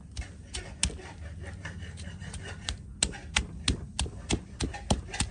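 Stone pestle pounding chilies and garlic in a stone mortar: a run of sharp knocks, about three a second, softer for a second or two midway.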